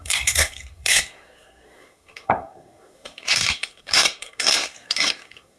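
Hand-turned salt and pepper mill grinding over a salad in a series of short rasping twists, with a pause of about a second around two seconds in.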